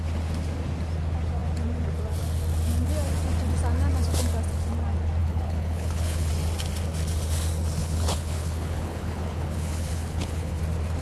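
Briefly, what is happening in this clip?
Plastic bags rustling in stretches as they are handled, with a few sharp clicks, over a steady low rumble and quiet, low talk.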